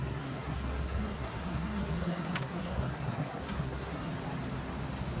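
Steady low engine drone, with a faint rising whistle-like glide in the middle and a few faint clicks over the outdoor background.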